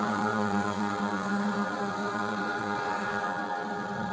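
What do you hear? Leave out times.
Pocket bike (mini motorcycle) running at a steady pitch, its engine hum fading away as it rides off into the distance.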